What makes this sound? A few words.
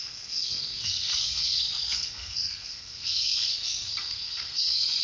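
bird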